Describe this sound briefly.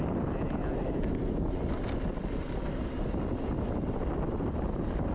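Heavy wind buffeting on the microphone of a moving mountain bike, mixed with the tyres rolling over a rough track.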